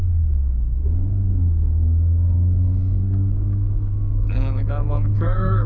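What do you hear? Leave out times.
Nissan 240SX's four-cylinder engine, with an aftermarket exhaust, heard from inside the cabin while driving.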